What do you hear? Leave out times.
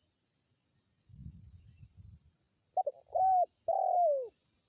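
Spotted dove cooing.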